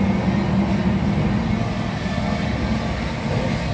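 Steady low rumble of a motor vehicle, with a low hum that fades out about two seconds in.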